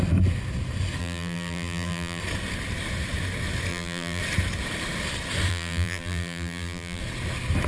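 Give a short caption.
Small aluminum boat under way at sea: a steady rush of engine and water noise along the hull.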